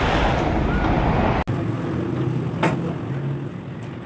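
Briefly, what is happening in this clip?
Fiat 640 tractor's diesel engine running with a steady low hum and an occasional click.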